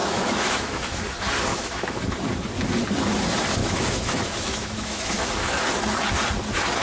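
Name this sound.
wind noise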